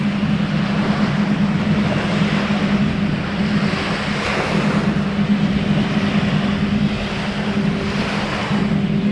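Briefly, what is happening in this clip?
Steady low drone of a motorboat engine.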